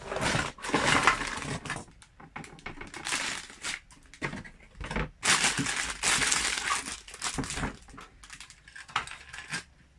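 A cardboard LEGO set box being opened, then its plastic bags of bricks crinkling as they are pulled out and handled, with a few sharp clicks.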